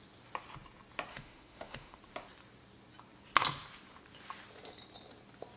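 Chef's knife dicing provolone cheese on a plastic cutting board: a run of light knife taps about two a second, then a single louder knock a little past halfway as the knife is laid down on the board, followed by a few soft ticks of the diced cheese being gathered by hand.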